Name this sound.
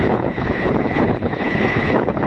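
jet engine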